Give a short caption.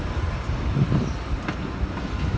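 Steady low background rumble and hiss.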